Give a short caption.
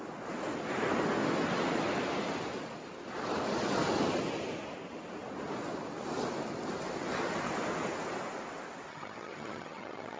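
Beach surf and wind.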